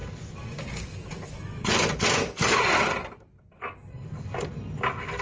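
Impact wrench hammering in three short bursts, about one and a half to three seconds in, breaking loose and spinning out a K-member-to-frame bolt.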